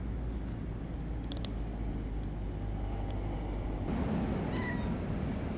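A hungry stray kitten meowing as it eats dry food: a few short, rising-and-falling meows, one at the start, a faint one past the middle and another near the end.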